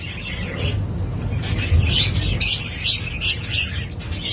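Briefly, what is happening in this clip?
Caged Gouldian finches chirping: a busy run of short high chirps in quick succession, broken by a few short lulls.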